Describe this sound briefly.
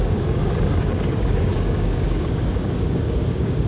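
High-pressure water jets of a touchless car wash spraying the car's windshield and body, heard from inside the cabin: a steady, loud rush with a deep rumble underneath.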